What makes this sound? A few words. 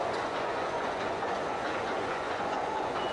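machinery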